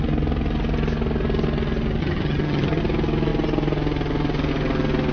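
Helicopter flying overhead: a fast, steady beat from the rotor over a steady engine hum.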